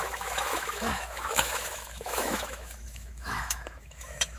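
Canal water splashing and sloshing as a person wades waist-deep and lifts a caught fish out of the water, with a few brief faint voice sounds.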